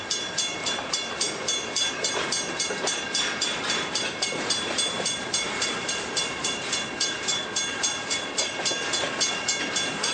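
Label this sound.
freight train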